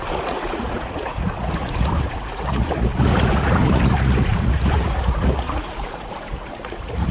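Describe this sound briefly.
Steady rush of a brook's flowing water, with gusts of wind buffeting the microphone several times.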